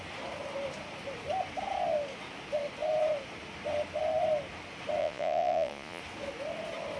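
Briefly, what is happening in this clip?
Three-month-old Malaysian-strain spotted doves cooing: a steady run of short arching coos, one after another and at times overlapping, from several birds.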